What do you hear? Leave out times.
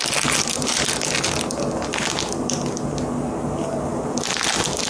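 Thin clear plastic bag holding small metal mounting clips, crinkled in the fingers and worked open by hand, in long stretches of crackling with short pauses between them.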